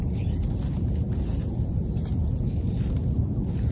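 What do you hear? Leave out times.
Outdoor ambience with a steady low rumble and an insect chirping in a fast, even pulse.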